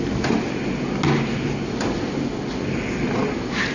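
Handling noise as a stiffened ceramic fiber blanket panel is pressed into a sheet-steel forge box: one sharp knock about a second in, a few lighter taps, and a soft scrape near the end as the box is tipped.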